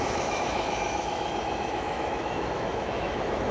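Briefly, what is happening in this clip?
RC Cat D10T bulldozer's tracks clattering, with a steady whine from its drive as it pushes dirt.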